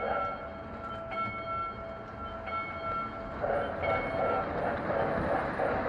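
Model train running on three-rail toy track, heard from a car of the moving train, with a ringing, bell-like tone from its sound unit repeating about every second and a half. The ringing stops about four seconds in, and the running noise of the train on the track grows louder just before.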